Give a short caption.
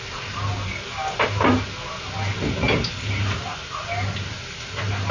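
A metal utensil clicking and tapping against a frying pan as food is turned and lifted out, a handful of sharp knocks at uneven intervals.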